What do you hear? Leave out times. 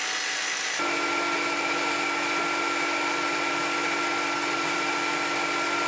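A few light knocks.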